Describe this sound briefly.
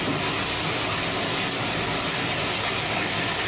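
Chicken pieces frying in a pot, sizzling steadily as they brown, while a spatula stirs and turns them, giving a few light clicks against the pot. Under it runs the steady noise of the range-hood exhaust fan.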